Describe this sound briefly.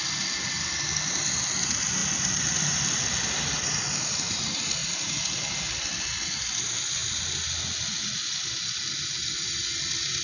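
Small infrared RC toy helicopter's electric motor and spinning rotor, giving a high-pitched whine and hiss.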